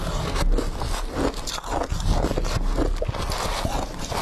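A metal spoon scraping and breaking into a bowl of matcha-dusted ice, with ice crunching between the teeth, close to a clip-on microphone; a dense run of sharp cracks and crunches.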